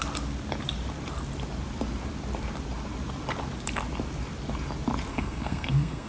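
A person chewing a mouthful of soft mug cake, with small mouth clicks scattered through, over a low steady hum.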